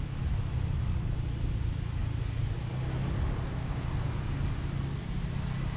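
Motorbike riding along a city street: a steady low engine drone mixed with wind and road noise.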